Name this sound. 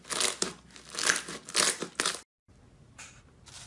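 slime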